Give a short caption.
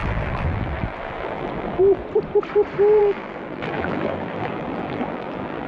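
Rushing river water and wind buffeting the microphone on a sea kayak's deck.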